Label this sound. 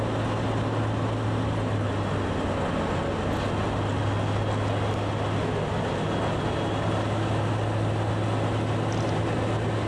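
diesel locomotive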